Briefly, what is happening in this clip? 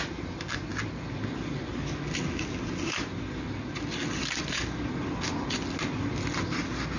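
Thick peel of a green plantain cracking and tearing as it is pried off by hand, about twenty sharp, irregularly spaced snaps of differing loudness.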